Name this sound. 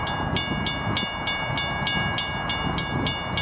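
freight train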